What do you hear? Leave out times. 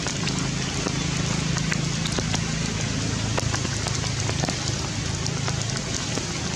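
Rain falling steadily on forest leaves and branches, a dense pattering of many small drop hits.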